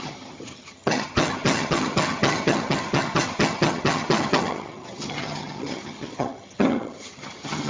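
Hammer tapping down Delft casting clay packed into a metal mould frame: a quick run of blows, about five a second, for some three and a half seconds starting about a second in, then one more single blow later on.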